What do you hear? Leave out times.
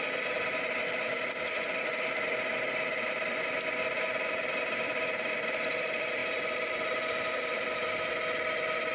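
Stanko 16K20 three-phase lathe running, its headstock gears whining.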